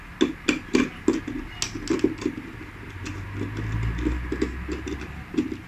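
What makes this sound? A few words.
thermostat handling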